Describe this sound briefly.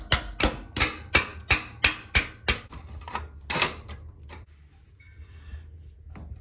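Hand tools working on the mounting bolts of a Csepel 125 motorcycle engine. A few scattered metal clicks and knocks come first.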